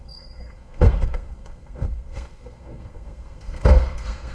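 Plastic lower trim panel in a Cadillac SRX's driver-side footwell being pulled loose by hand: two sharp snaps as its retaining clips let go, one about a second in and a louder one near the end, with plastic rustling between.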